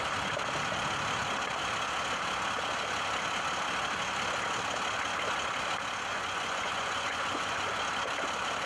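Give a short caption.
Burning brush and grass crackling in irregular pops over a steady rushing noise.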